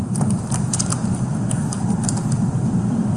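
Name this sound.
keyboard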